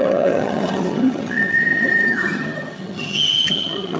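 A few short, steady whistled notes over the quiet murmur of a concert hall between songs. The longest comes about halfway through and slides down at its end, and a higher one follows near the end.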